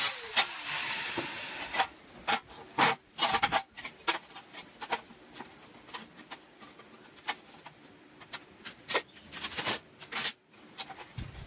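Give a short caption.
Handheld angle grinder running on a steel-tube frame in several long bursts, its pitch dipping and recovering as the disc bears on the metal.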